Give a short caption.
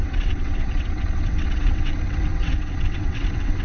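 Jeepster engine and road noise at steady cruising speed, picked up by a hood-mounted camera, with wind buffeting and crackling on the microphone.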